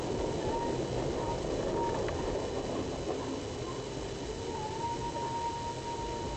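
Steady road and engine noise of a car driving slowly, as picked up by a dashcam inside the cabin, with a few faint short whistling tones over it.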